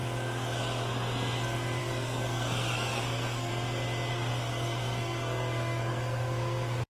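Shark Detect Pro cordless stick vacuum running on carpet: a steady motor drone with several steady whining tones over a hiss of rushing air. It cuts off abruptly near the end.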